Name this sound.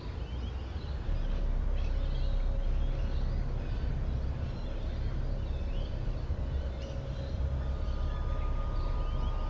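birds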